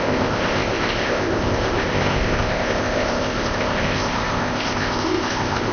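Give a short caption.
Eurocopter EC145 twin-turbine helicopter lifting off and climbing away overhead: steady, loud rotor and turbine noise.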